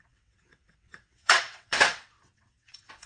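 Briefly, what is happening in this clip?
Sharp metal clanks of a 24 mm combination wrench loosening the backup light switch on a manual transmission's aluminium case.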